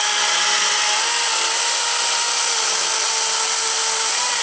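Makita DUC400 twin-18 V (36 V) brushless cordless chainsaw running under load as it cuts through a pressure-treated 4x4 post. It makes a steady motor-and-chain whine whose pitch shifts a little as the load changes about a second in and near the end.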